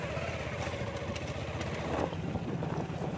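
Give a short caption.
Small motorcycle engine running steadily at low speed on a rough dirt track.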